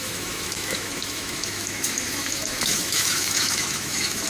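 Chopped garlic sizzling and crackling in hot oil in a metal kadai, stirred with a metal spatula. The sizzle grows louder and busier about three seconds in.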